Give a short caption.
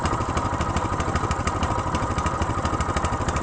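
Hisun Pit King 200 (Coleman CT200U-EX) mini bike's 196 cc air-cooled four-stroke OHV single-cylinder engine idling steadily, just started cold with the choke on.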